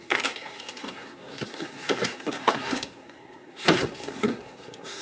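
Items being handled on the shelves of an open refrigerator: scattered knocks and clatters, the loudest about three and a half seconds in.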